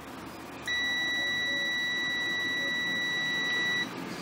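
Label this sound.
multimeter beeper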